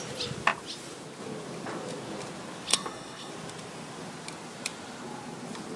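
A few light, scattered clicks and taps from megger test leads and clips being handled at the compressor terminals. The sharpest click comes about two and a half seconds in.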